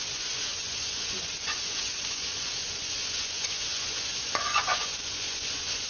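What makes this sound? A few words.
frying pan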